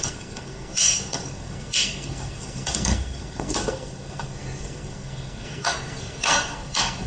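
Aluminium pressure cooker being opened with its pressure already down: the whistle weight lifted off and the lid worked free, giving a series of sharp metal clicks and clanks, the loudest about half a second in.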